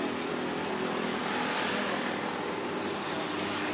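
Steady rushing background noise at a martabak street stall while batter is poured and spread in a thick cast-iron pan.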